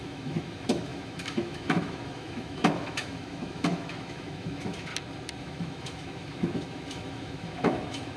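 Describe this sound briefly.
Miele PT 5136 tumble dryer running a drying cycle: a steady hum from the motor and fan.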